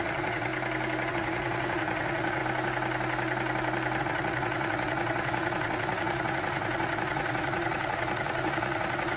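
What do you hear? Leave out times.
Wolf 300 bar portable high-pressure air compressor running steadily with its cooling fan, a constant mechanical hum, as it pumps air into a PCP air rifle's reservoir toward a 290 bar fill.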